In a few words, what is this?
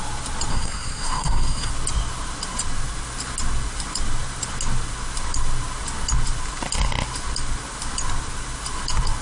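computer mouse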